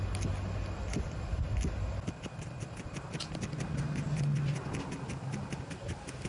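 A long kitchen knife chopping fresh herbs on a thick round wooden chopping block. There are a few separate cuts at first, then a fast, even run of chops, several a second, from about two seconds in.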